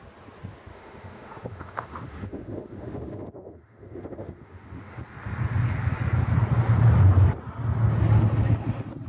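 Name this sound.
wind noise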